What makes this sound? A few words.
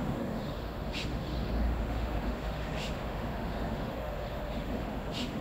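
bird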